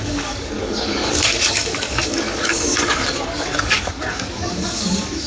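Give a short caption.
Sheets of patterned scrapbook paper being lifted and bent by hand.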